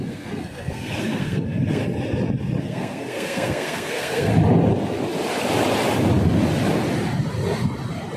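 Surf washing against a rocky shore, with wind buffeting the microphone. The rush rises and falls, swelling louder about four and a half seconds in.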